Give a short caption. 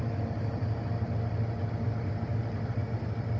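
Freightliner Class 70 diesel locomotive's V16 engine running steadily with a deep, even hum.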